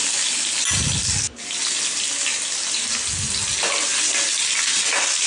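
Shallots frying gently in oil in an aluminium kadai, a faint steady sizzle, with a sharp knock about half a second in and a few soft scrapes of a steel spoon stirring them.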